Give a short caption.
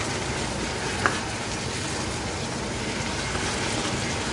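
Chicken and vegetable strips sizzling in a nonstick wok, a steady hiss.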